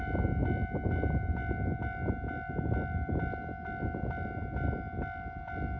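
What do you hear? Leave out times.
Level crossing alarm ringing steadily while a six-car Kiha 261 series diesel limited express approaches with a growing rumble and rhythmic clatter of wheels on the rails.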